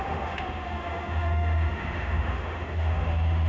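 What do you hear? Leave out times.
Electric motor and gearbox of an Axial SCX10 II 1/10-scale RC rock crawler whining as it crawls over rocks, the pitch shifting with the throttle, with occasional clicks and knocks from the rock.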